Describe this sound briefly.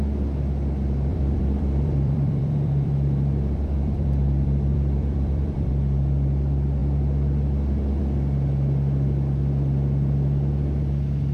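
Cabin drone of an ATR 72-200's Pratt & Whitney PW124B turboprops and four-blade propellers on approach.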